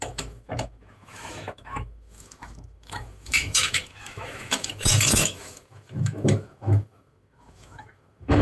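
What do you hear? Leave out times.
Scattered metallic clinks and knocks of a plumbing fitting and tools being handled at a water pipe.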